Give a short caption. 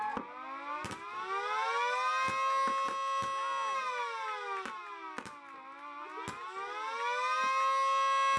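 Mini 2T22 two-tone siren running a fast wail.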